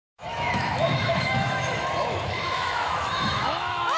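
A basketball dribbled on a hardwood gym floor during a fast break, under steady crowd noise and shouting from the bleachers. The sound starts a moment in, and the crowd's voices rise near the end as the shot goes up.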